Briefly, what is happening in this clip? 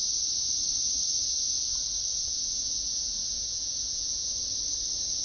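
A steady, high-pitched chorus of insects buzzing without a break, over a low rumble of wind on the microphone.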